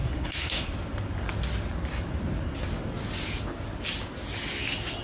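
Two sharp clicks about half a second in, then several short rubbing, swishing noises, over a low steady hum.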